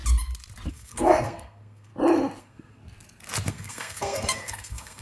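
A dog barking several times, short barks about a second apart.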